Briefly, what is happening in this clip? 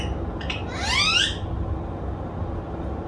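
Parrot giving shrill, repeated squawking calls in clusters of several quick notes, with short pauses between the clusters.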